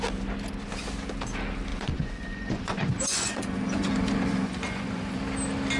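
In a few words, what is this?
reversing alarm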